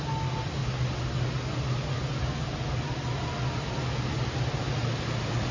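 Dudhsagar Falls, a tall multi-tiered waterfall, pouring over rock in a steady roar of falling water with a strong low rumble.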